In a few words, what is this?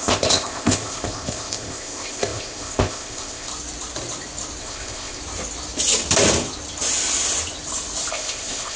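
water tap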